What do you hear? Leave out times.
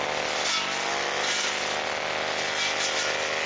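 Two-stroke petrol brushcutter running steadily while cutting grass and brush, its engine note wavering slightly with the load.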